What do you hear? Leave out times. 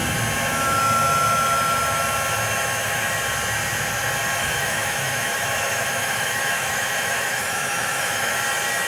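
Handheld craft heat gun blowing steadily, with the whine of its fan motor, aimed at a wet watercolor painting to dry the paint.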